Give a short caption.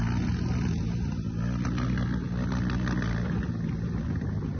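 Motorcycle engines revving as the bikes pull away over wet, muddy ground.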